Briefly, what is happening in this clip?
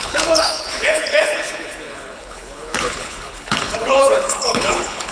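Live court sound of an indoor basketball game: a basketball bouncing on a wooden floor, with sneakers squeaking in short high squeaks and players calling out indistinctly, echoing in a large sports hall.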